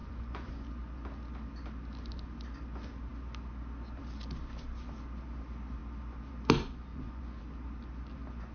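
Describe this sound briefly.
Scattered clicks and light knocks of hand tools working the rubber seal of a new windshield against the glass and frame.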